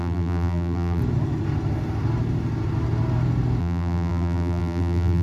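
Heavy loaded goods truck's diesel engine running steadily with a deep low hum, on a truck nearly out of fuel on a steep hairpin climb; the engine note drops a little near the end.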